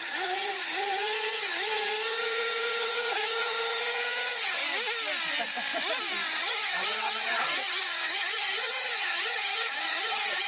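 Traxxas Revo nitro RC truck's small glow-fuel engine revving up and down in repeated blips while the truck is held in the air, wheels spinning free. Near the end it is set down and pulls away under throttle.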